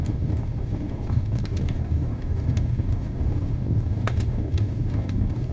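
Wood fire crackling in a fireplace: a steady low rumble of flames with scattered sharp pops, one louder pop a little over four seconds in.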